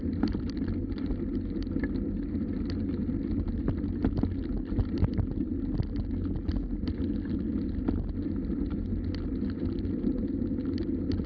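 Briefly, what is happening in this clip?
Mountain bike rolling fast over a bumpy grass-and-dirt track, heard through a bike-mounted action camera: a steady low rumble of tyres and wind with frequent small rattles and knocks as the bike goes over bumps.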